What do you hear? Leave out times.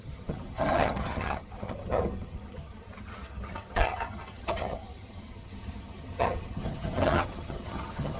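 Steam locomotive heard from its cab: a steady hiss of steam.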